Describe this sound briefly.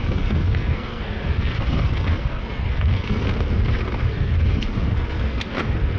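Wind buffeting the microphone of a mountain bike riding down a dirt and gravel road, with the rumble of the tyres on the rough surface.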